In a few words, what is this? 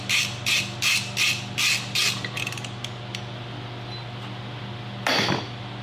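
ratchet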